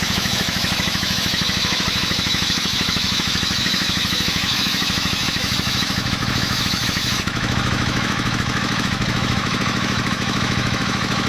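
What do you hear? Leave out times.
Engine-driven circular saw of a mobile sawmill ripping coconut-palm wood, the engine running steadily under load.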